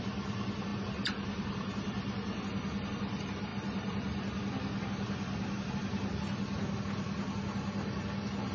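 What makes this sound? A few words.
machine hum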